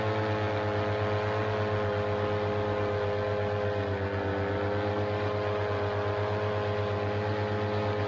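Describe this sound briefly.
Paramotor's Vittorazi Moster 185 single-cylinder two-stroke engine and propeller running steadily in flight, loud and close to the microphone.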